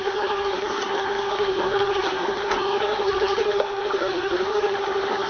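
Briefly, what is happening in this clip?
Hoist motor running with a steady whine as two stacked line-array speaker cabinets are lifted, with light clicks and rattles from the rigging.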